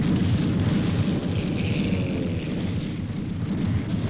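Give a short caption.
Jet aircraft flying over, mixed with anti-aircraft gunfire and explosions.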